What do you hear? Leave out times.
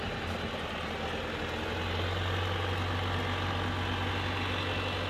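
Engine of a crawler-tracked rice-hauling machine running steadily as it drives past loaded with sacks of rice.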